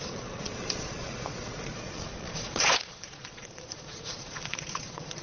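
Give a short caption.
Wet, dried-clay lumps crumbling between the hands, with crumbs dropping into a basin of water.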